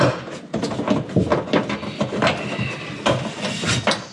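Irregular clicks, knocks and rattles of hands working cable and plastic fittings, with one brief squeak about halfway through.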